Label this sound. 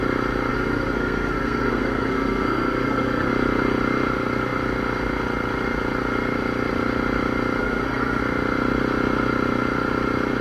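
ATV engine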